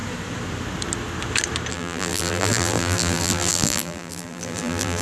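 Small metallic clicks and clinks of tools and parts being handled at the fuel pump access hole, with a sharp knock about three and a half seconds in.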